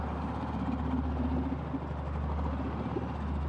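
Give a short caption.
A boat's motor running steadily, a constant low hum with a wash of noise over it.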